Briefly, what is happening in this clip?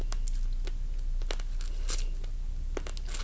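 Close-up eating sounds of raw crab: irregular crisp cracks as the shell of a crab leg is bitten open, between chewing of the meat.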